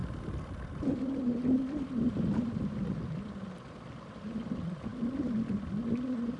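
Small outboard motor on an inflatable dinghy running at low throttle, its hum wavering up and down in pitch and easing off briefly about four seconds in.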